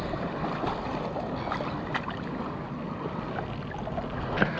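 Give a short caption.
Muffled, steady wash of shallow water at the shoreline.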